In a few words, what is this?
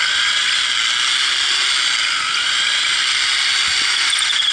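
hammer drill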